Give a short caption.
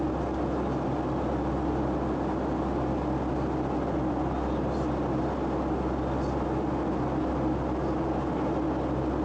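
Pratt & Whitney PW2000 turbofan engines of a Boeing 757-200 heard from inside the cabin during the climb-out. The sound is a steady drone: a low rumble with a strong, even hum and several steady engine tones over it.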